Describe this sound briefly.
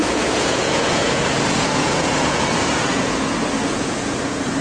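Stagecoach London double-decker bus 15108 pulling away from a stop.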